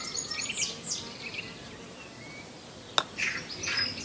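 Birds chirping and singing, with one sharp click about three seconds in: a golf putter striking the ball.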